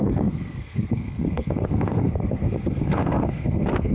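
Wind buffeting the microphone outdoors: a loud, uneven low rumble that rises and falls in gusts.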